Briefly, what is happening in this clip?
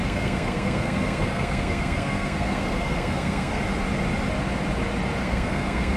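Steady rush of cabin air conditioning inside a Boeing 777-300ER before departure, with a low hum and a thin high whine under it.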